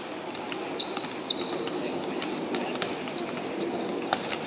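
Players running on a hard futsal court: footfalls and short high shoe squeaks, with a sharp ball kick about four seconds in.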